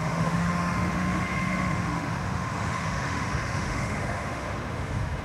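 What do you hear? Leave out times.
Garbage truck engine running steadily: a low hum with a thin, steady whine above it.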